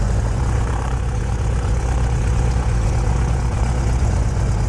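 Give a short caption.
Cessna's piston engine and propeller idling steadily, a low, even drone heard from inside the cabin.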